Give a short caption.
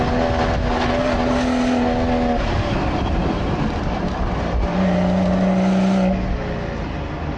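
BMW turbocharged straight-six heard from inside the cabin while lapping a track: the engine note climbs steadily in pitch through several long pulls and drops abruptly between them as the driver shifts or lifts for corners, over steady tyre and wind noise.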